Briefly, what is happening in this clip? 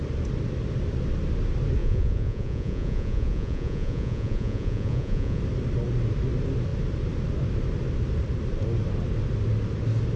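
Steady rushing noise with a heavy low rumble and no distinct events.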